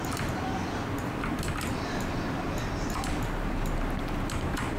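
A few faint, irregular clicks from a computer keyboard and mouse, over a low steady hum.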